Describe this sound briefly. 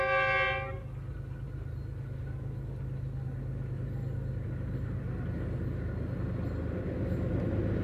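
Pakistan Railways diesel locomotive approaching with a steady low engine drone.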